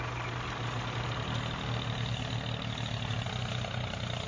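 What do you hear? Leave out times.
A miniature tractor's engine sound running steadily as it pulls a seed drill.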